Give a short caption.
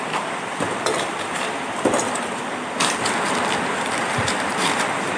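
Biscuits being snapped by hand and dropped into a steel mixer-grinder jar: scattered small cracks and clicks over a steady low hiss.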